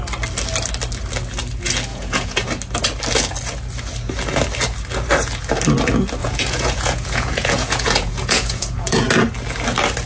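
Priority mail packaging crinkling and rustling as it is handled, pulled at and cut to get it open, with irregular crackles and a couple of louder sharp crackles near the end.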